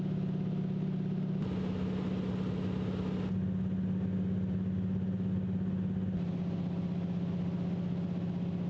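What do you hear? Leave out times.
Floatplane engine and propeller droning steadily, heard from inside the cabin during takeoff and flight. The pitch of the drone jumps abruptly to a new steady level several times.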